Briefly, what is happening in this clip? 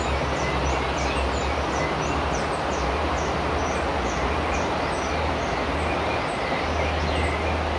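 Many forest birds chirping and singing at once, with quick high calls coming thick and fast throughout, over a steady rushing background noise with a low rumble that swells and fades.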